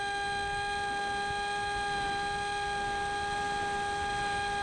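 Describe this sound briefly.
Electric motor and propeller of an RC flying wing running with a steady whine at one unchanging pitch, heard from a camera mounted on the plane, with wind rushing over the microphone.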